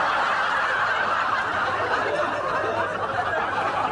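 Studio audience laughing, many voices together at a steady level.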